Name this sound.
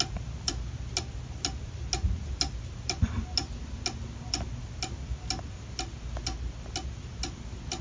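cuckoo clock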